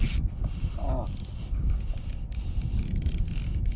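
Wind buffeting the microphone out on open sea: an uneven low rumble with patchy hiss. A short voice sound comes about half a second in.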